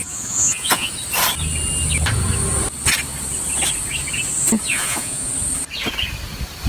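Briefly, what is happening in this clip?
Insects buzzing steadily at a high pitch, with scattered knocks and clatter from a wooden frame and plastic lens sheet being handled.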